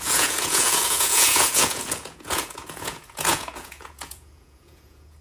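Plastic-film potato chip bag crinkling and rustling loudly as it is handled in the hands; the crinkling stops about four seconds in.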